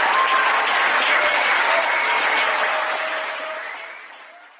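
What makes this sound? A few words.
applause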